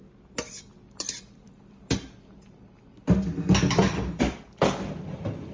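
Cookware knocking and clattering: a few separate sharp knocks, then a louder run of clatter about three seconds in, and one more knock about four and a half seconds in.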